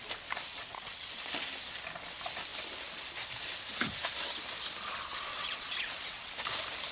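African elephants feeding in dry grass and brush: steady rustling with many small snaps and crackles of dry stems. A few bird chirps about halfway through, along with a brief low falling sound.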